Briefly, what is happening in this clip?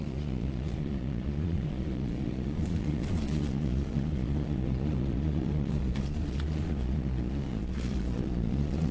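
An airliner landing and rolling out on the runway, heard inside the cabin: a loud, steady low rumble with scattered light clicks and rattles.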